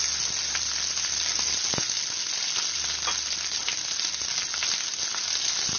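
Fresh curry leaves frying in hot oil in a nonstick pan: a loud, steady sizzle with scattered pops and crackles. The leaves are still frying toward crisp.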